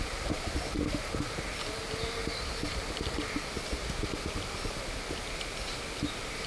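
Soft, irregular low bumps and knocks from a handheld camera being moved about, over a faint steady outdoor background.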